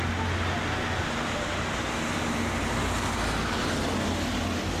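Departing train of an EF65 electric locomotive and 12-series passenger coaches rumbling away into the distance, a low hum dropping off about a second in.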